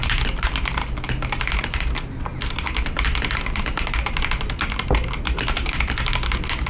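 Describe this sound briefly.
Fast continuous typing on a Kbd67 Lite mechanical keyboard (polycarbonate plate, stock Gateron Milky Black linear switches, XDA PBT keycaps) on a thick deskmat: a dense run of key clacks with a few momentary pauses.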